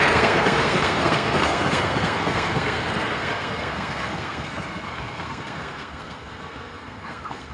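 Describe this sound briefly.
Container wagons of a freight train rolling past, wheels clattering over the rail joints.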